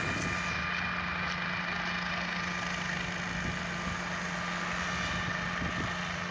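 An engine running steadily at idle, a constant low hum with a faint higher whine.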